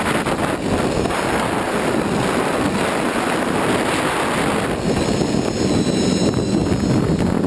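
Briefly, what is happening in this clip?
TBS Discovery quadcopter's electric motors and propellers running in flight, with heavy wind rush on the onboard camera's microphone.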